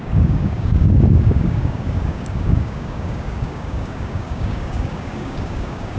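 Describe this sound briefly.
Wind buffeting the camera microphone in three gusts of low rumble, over a steady outdoor hiss of breeze through the trees.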